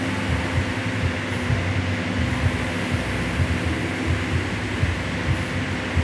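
Air-resistance rowing machine's fan flywheel whirring steadily under the rower's strokes, over a constant hum.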